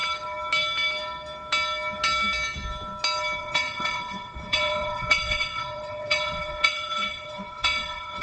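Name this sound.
locomotive bell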